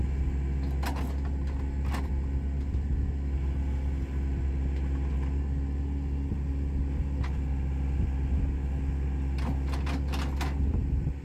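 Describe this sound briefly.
Diesel engine of a Doosan Solar 55V mini excavator running steadily as it digs wet mud.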